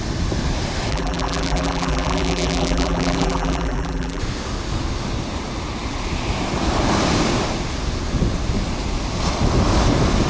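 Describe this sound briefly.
Small surf breaking and washing up a sandy beach.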